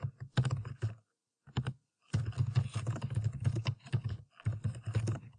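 Typing on a computer keyboard: quick runs of keystrokes with a pause of about a second some one and a half seconds in, then a dense flurry.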